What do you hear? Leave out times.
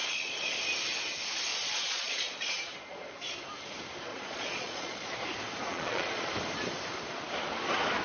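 Loaded freight wagons of a pulp train rolling past close by. Steel wheels rumble and rattle on the rail.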